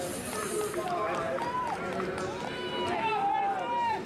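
Voices talking, not clear enough for words to be made out, over a steady outdoor background hiss.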